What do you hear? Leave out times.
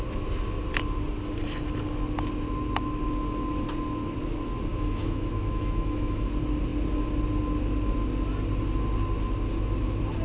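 Leitner eight-seat detachable gondola lift running in its station, a steady mechanical hum with a held whine, heard from inside a cabin.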